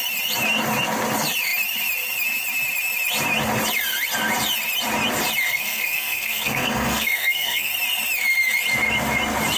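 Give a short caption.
Metal lathe cutting a brass valve stem lock nut, the tool squealing at a high, wavering pitch over the steady run of the machine.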